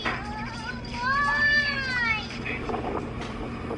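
A cat meowing: a drawn-out meow that rises and falls in pitch about a second in, after the tail of another at the start.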